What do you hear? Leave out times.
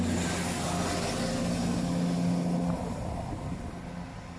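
Southern Class 377 Electrostar electric multiple unit passing at close range: a steady electric hum with several fixed low tones over wheel and rail noise.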